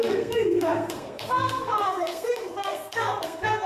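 Hands clapping in a steady, fast rhythm, about four claps a second, under a woman's voice preaching.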